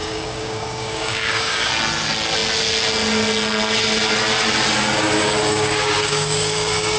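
Align T-Rex 450 Pro electric RC helicopter in flight: the steady whine of its brushless motor and gears under the whir of the spinning rotor blades. It gets louder about one and a half seconds in as it comes closer, and the sound sweeps as its distance changes.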